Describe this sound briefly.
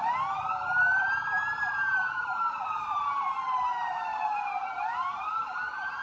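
Emergency-vehicle siren wailing.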